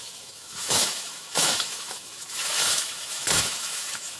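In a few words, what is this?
chopping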